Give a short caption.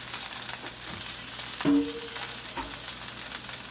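Rice frying in oil in a skillet, a steady sizzle, stirred with a spoon that scrapes and clicks against the pan.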